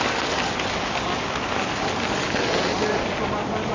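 Bicycle tyres rolling over a dirt and gravel track: a steady hiss scattered with small clicks from grit under the wheels.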